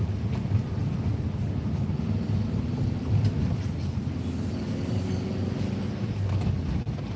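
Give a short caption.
Low rumble of a moving car heard from inside the cabin: engine and tyres on a wet road.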